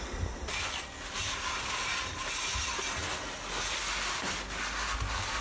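A cloth rag rubbing over the metal face of the compressor pump casing in several wiping strokes, a soft rustling.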